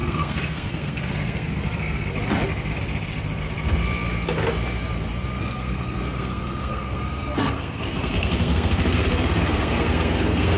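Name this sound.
car engine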